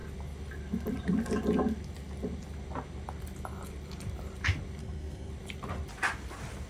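Long-coat Chihuahua licking and eating from a small ceramic bowl, making wet licking and lapping sounds. Two sharp clicks against the bowl come in the second half.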